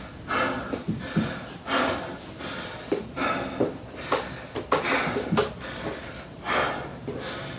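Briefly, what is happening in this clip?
A man breathing hard.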